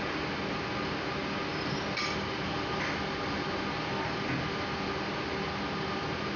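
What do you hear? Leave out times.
Shoe-sole injection molding machine running with a steady hum from its hydraulic pump and motor.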